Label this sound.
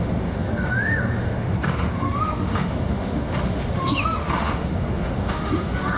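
bird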